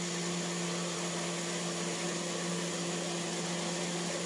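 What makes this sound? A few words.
blender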